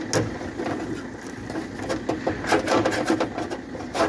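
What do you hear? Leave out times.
Scattered taps, knocks and rustles of a thin cable being fed by hand through holes in a van's sheet-metal body panels, coming in irregular clusters.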